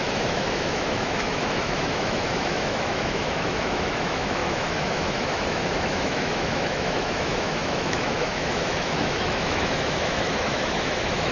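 Shallow creek water running steadily over rocks, with a few faint clicks in the later part.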